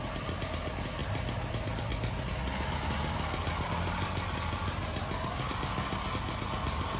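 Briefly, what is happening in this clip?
Steady engine drone of fire apparatus running to pump water, under the continuous hiss of hose streams and steam on the burning truck.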